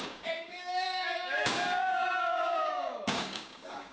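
A person screaming in long, high, held yells of excitement, broken by three loud bangs of objects being knocked over and slammed down: one at the start, one about one and a half seconds in, and one near the end.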